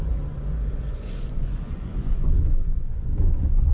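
2022 Jeep Grand Cherokee 4xe climbing a loose off-road hill with its engine running: a low, steady rumble of engine and tyres under load that grows louder about two seconds in.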